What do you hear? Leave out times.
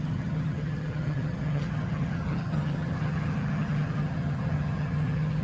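Big Cam Cummins inline-six diesel of a 1989 Peterbilt 379 running under load while the truck drives, heard from inside the cab.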